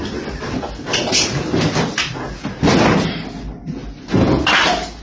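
Refrigerator doors being yanked and banged, several loud bangs and rattles in a row, the loudest about three seconds in.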